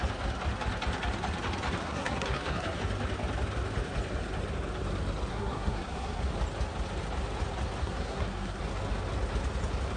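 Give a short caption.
Single-cylinder diesel engines of công nông farm trucks running steadily and loudly, with a constant low throb.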